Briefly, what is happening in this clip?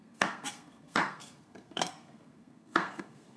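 Chef's knife chopping an onion on a wooden cutting board.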